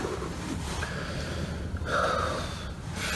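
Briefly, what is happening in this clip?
A man's faint breathing.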